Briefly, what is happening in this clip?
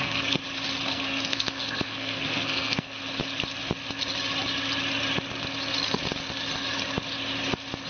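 Tractor engine running with a steady hum as a tractor-mounted sugarcane harvester cuts standing cane, with continuous crackling and snapping of stalks and leaves going through the cutter.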